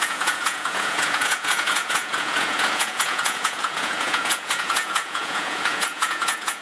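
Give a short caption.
Steam-hauled passenger train approaching and passing close by, growing louder as it nears. The coaches' wheels click rapidly over the rail joints, with hiss and a steady high tone over the top.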